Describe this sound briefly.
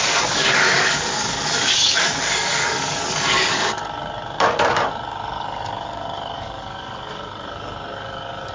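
Compressed-air spray gun hissing as it blasts cleaning fluid over a plastic engine intake manifold.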